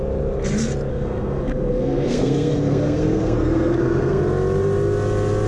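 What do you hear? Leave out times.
Naturally aspirated car with a 10R80 ten-speed automatic, heard from inside the cabin.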